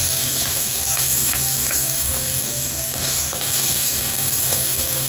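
Chopped garlic sizzling in hot oil in a nonstick wok. The sizzle starts suddenly as the garlic goes in, and a spatula stirring it makes a few light clicks against the pan.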